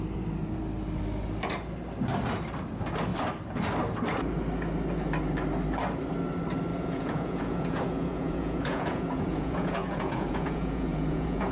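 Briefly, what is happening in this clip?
JCB backhoe loader's diesel engine running steadily under hydraulic load while the backhoe digs soil and loads it into a tractor trolley, with frequent sharp clanks and knocks from the bucket and boom, some in quick clusters. A thin high whine wavers in pitch throughout.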